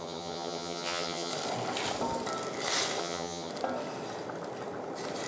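Dark brown liquid poured into a hot stainless steel pot of diced vegetables, sizzling and bubbling, while a wooden spoon stirs and scrapes against the pot in several short bursts.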